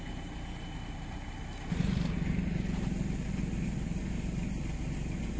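An engine running steadily at an even speed, with a low hum; it gets louder about one and a half seconds in and stays level.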